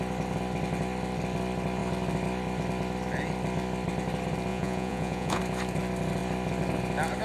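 A small engine runs steadily at an even pitch, with one sharp click about five and a half seconds in.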